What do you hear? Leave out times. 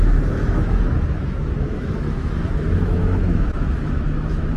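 Road traffic on a city street.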